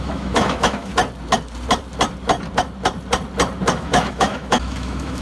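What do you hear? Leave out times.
Caterpillar 322C excavator's diesel engine running steadily while its hydraulic breaker hammers concrete. Scattered single blows come first.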